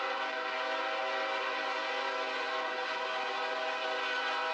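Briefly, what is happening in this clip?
Union Pacific lead locomotive's multi-tone air horn sounding in long, loud held blasts as the train approaches and passes.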